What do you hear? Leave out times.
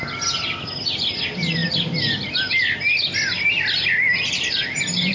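A flock of small birds chirping and twittering continuously, many short high calls overlapping.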